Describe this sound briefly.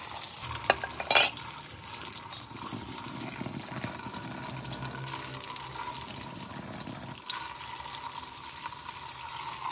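Water running steadily from a wall tap and splashing over metal hand-pump parts being rinsed into a plastic basket.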